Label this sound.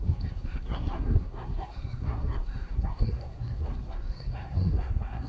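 animal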